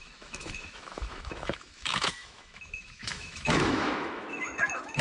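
Two gunshots about a second and a half apart, the first with a long echoing tail: a hunter firing at a deer that is brought down.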